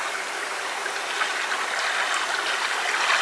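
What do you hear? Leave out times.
Shallow, fast-flowing river running over a riffle.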